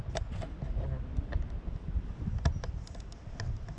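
Wind rumbling on a handheld 360 camera's microphones, with a few sharp clicks.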